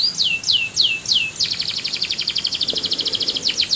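A songbird singing: a few slow, falling whistled notes, then a fast trill of short repeated notes, then more quick notes.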